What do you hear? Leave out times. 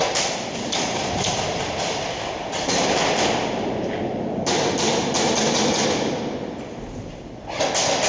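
Airsoft guns firing in repeated quick strings of sharp shots, several volleys with short pauses between them.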